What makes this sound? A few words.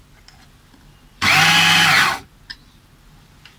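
tillerpilot motor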